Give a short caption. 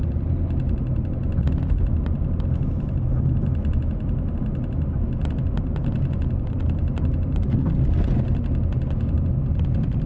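Steady low rumble of road and wind noise from a vehicle travelling at speed along a concrete highway.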